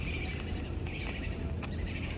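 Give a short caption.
A bird calling repeatedly.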